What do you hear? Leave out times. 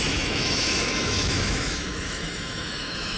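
UH-1Y Venom helicopter running on the ground.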